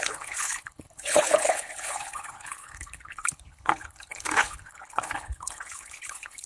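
Water poured from a cut-off plastic bottle into a garden hose, splashing into a basin of water in uneven pours, with a few short knocks. The inlet hose is being filled to prime a pressure washer's suction line.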